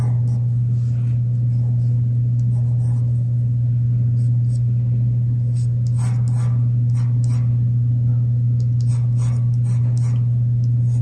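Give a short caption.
Staedtler Mars Lumograph black graphite pencil scratching on paper in many short sketching strokes, over a steady low hum.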